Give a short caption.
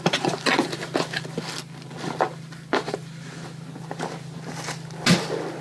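A cardboard mailer envelope being opened by hand: scattered rustling, tearing and crinkling of paper and plastic.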